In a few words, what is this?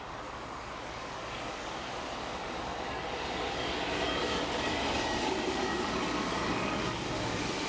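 freight train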